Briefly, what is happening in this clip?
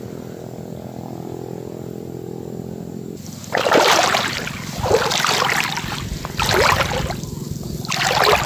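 Wading steps through shallow seawater over seagrass.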